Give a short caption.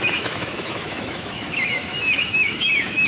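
Wild turkey gobblers gobbling several times, each a short rattling call. A songbird repeats short wavering high notes in quick runs behind them.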